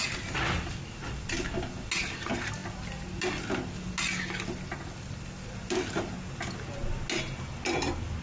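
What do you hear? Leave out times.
Metal spatula knocking and scraping against a steel kadai while stirring a simmering curry.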